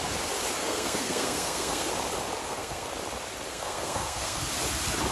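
Sea waves washing in: a steady rush of surf that swells slightly near the end, with wind rumbling on the microphone.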